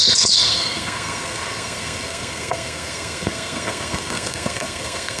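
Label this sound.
songbird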